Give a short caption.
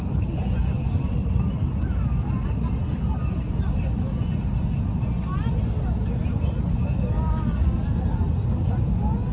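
Airliner cabin noise: a steady low rumble of engines and airflow, with faint voices in the background.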